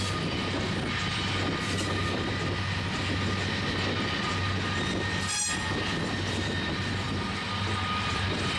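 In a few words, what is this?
freight train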